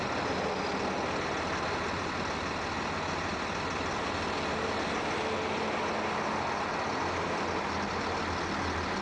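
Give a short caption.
Caterpillar diesel engine of a GMC Topkick service truck running steadily while it powers the truck's hydraulic crane as the boom is raised.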